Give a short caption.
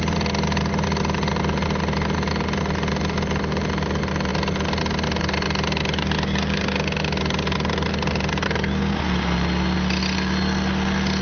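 Corded electric demolition hammer chiselling into a concrete footer: a continuous, rapid hammering with a steady mechanical drone, easing off briefly a few times.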